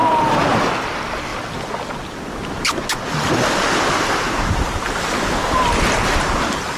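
Shallow sea water washing and lapping at a sandy shore, with wind buffeting the microphone. Two sharp clicks come about two and a half seconds in.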